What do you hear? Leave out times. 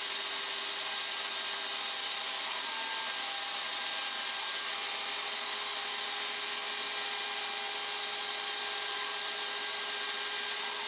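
CNC router spindle running with a V-bit milling shallow outlines into film-faced plywood, a steady whine over a constant cutting hiss, with the vacuum table's pump running underneath.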